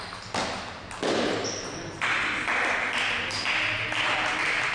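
Table tennis ball clicking off bats and table in quick succession, about two sharp hits a second, each ringing on briefly in the hall.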